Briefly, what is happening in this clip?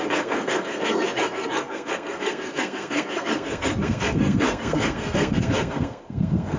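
Wood being sawn by hand with quick, even back-and-forth strokes.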